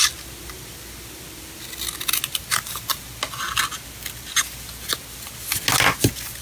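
Scissors snipping cardstock in a few quiet, separate cuts, the loudest about five and a half seconds in.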